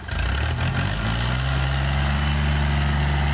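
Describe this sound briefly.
Al-Ghazi tractor's diesel engine working hard to pull an overloaded sugarcane trolley.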